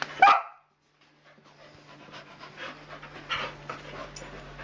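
Dogs at rough play: one sharp bark about half a second in, then, after a brief silence, rapid hard panting.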